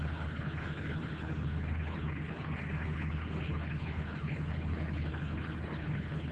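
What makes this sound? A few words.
boat engine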